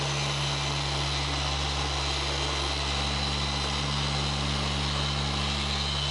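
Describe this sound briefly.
Rupes Bigfoot random-orbital polisher running steadily on car paint with a yellow foam pad and fine finishing polish, a constant hum with a hiss. This is the refining stage, where the polish's abrasives break down for maximum gloss.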